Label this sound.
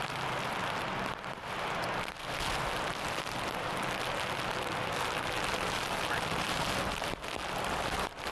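rain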